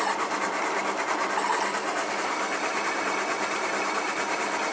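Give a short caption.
Milling machine spindle turning a large metal step drill bit as it is forced down into a 7075 aluminium plate.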